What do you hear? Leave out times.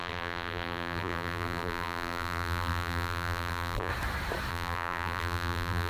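Neighbourhood fireworks going off: several separate bangs and cracks.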